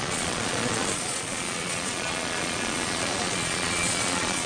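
A model freight train behind a diesel locomotive rolling past close by: a steady, rough rolling noise of metal wheels on the rails, with the locomotive's motor running.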